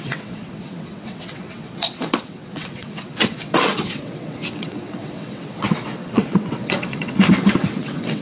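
Handling noise: irregular clicks, knocks and rustles with light metallic clinks, as hand tools and the phone are moved about, with a denser run of knocks near the end.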